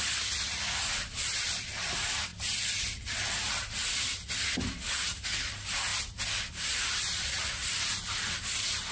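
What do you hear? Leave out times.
Stiff-bristled deck brush scrubbing a wet, soapy concrete patio in quick, even back-and-forth strokes, each stroke a bristly scratch.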